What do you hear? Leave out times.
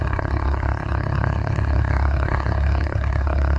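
Massey-Harris 25 tractor's engine running steadily under load while pulling a three-bottom plow through the soil.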